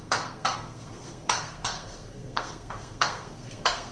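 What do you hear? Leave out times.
Chalk writing on a chalkboard.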